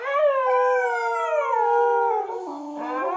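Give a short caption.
Two Siberian huskies howling together in long, overlapping howls.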